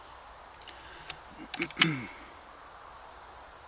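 FX Impact M3 PCP air rifle being loaded: a few small metallic clicks as the side lever is cycled to cock it and chamber a pellet, the loudest click about two seconds in, together with a short murmur from the shooter.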